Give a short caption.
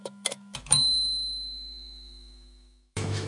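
Metal-cutting band saw running through rectangular steel tubing: a high steady motor whine that starts and stops again and again, falling in pitch each time it stops.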